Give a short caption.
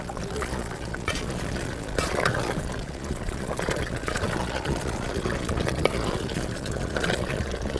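Chicken, onions and broth sizzling and bubbling in a pot over a wood fire, stirred with a wooden spatula that scrapes and knocks against the pot now and then.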